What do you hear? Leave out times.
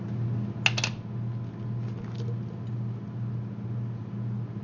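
A glass sauce bottle handled over a plate: a few light clicks and taps.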